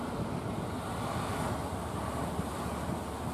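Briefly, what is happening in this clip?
Breaking waves and surf washing, with wind buffeting the microphone as a steady low rumble.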